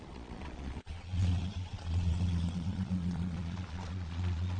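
Vehicle engine running with a steady low rumble, which starts after a sudden break about a second in.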